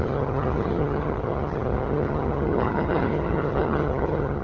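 New York City Subway train running: a steady, deep rail noise with slight swells, no clear rhythm.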